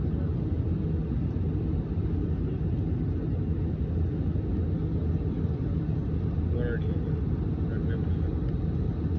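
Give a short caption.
Steady, loud cabin noise inside an Airbus A320 on approach to land, heard from a window seat by the wing: a constant low roar of engine and airflow.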